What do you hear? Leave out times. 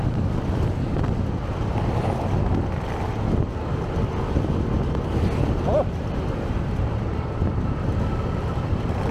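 Motor scooter underway: a steady engine drone with wind rushing over the microphone.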